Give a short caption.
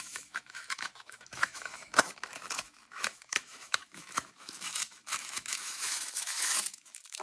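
Cardboard advent-calendar box being handled and opened, with many small scrapes, taps and tearing.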